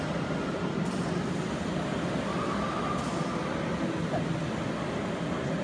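Steady hum and rumble of machinery in a robotic welding cell. The level does not change when the robot starts welding partway through, so no distinct arc crackle stands out.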